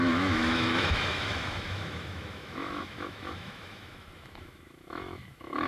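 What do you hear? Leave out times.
KTM EXC-F 250 four-stroke single-cylinder dirt bike engine heard from the rider's onboard camera, revving hard through the gears. Its pitch climbs repeatedly under throttle, with short lulls where the rider shuts off.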